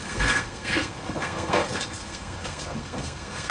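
A hand feeling around inside a cardboard box, with faint rustling and small taps as it moves a wrapped tampon about on the cardboard. A sharp tap near the end is the loudest sound.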